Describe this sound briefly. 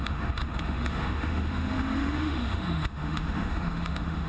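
Snowmobile engine running under way on a trail, loud with a rushing noise and rising and falling revs.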